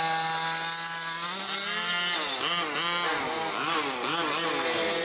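Small two-stroke petrol engines of 1/5-scale RC race cars running at high revs. The pitch holds for about two seconds, then rises and dips several times as the throttle is worked.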